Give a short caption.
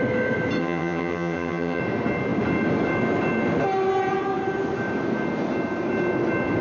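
Railroad grade-crossing bell ringing in a steady repeating pattern while a passenger train passes.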